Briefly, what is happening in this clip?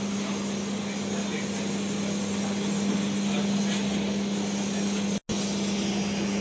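Factory floor noise: a steady machine hum and ventilation drone.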